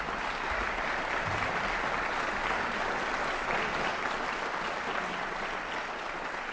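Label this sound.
applause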